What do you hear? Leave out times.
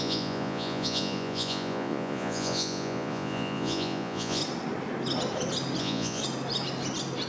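Breeding male barn swallow singing: a twittering run of high chirps and buzzy notes in several bursts.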